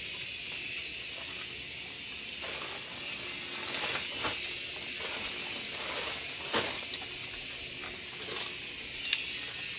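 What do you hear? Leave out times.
A steady high-pitched hiss, with a few faint knocks or clicks.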